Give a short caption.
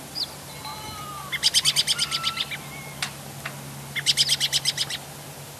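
Farm ambience.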